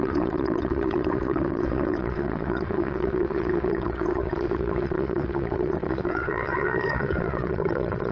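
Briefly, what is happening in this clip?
Water running in an aquarium.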